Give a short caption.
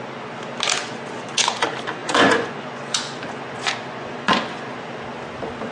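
Irregular clicks, taps and knocks as a drinking glass and a microwave oven's power cord are handled on a workbench.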